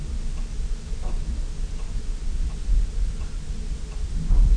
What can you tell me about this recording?
Soundscapes > Indoors
OM-08 vs EM272 indoor - EM272 version
Indoor mic comparison : Rycote OM-08 vs Clippy EM272 – EM272 version. For my friend Nico and all of you who might be interested, here is a microphone comparison between Rycote OM-08 and Micbooster Clippy EM272. This is the EM272 version, recorded in a quiet bedroom of a modern flat, with double glazing windows, while kids were running upstairs,. The pulse noise is a Maneki Neko (Japanese cat doll moving its arms, symbolizing good fortune in several Asian cultures). Mics were placed about 36cm apart. Recorded with zoom H5Studio at its full gain.
Clippy, EM272, bedroom, Indoor, comparison